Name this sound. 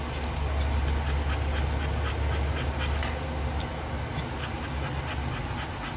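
dog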